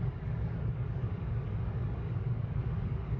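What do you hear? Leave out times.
Steady, loud rumbling noise inside a car cabin, even throughout with no distinct events.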